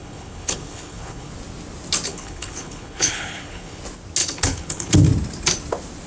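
Someone coming into a room through a door and walking in: a scatter of light clicks and knocks from the door and footsteps, with the heaviest knock a little over four and a half seconds in.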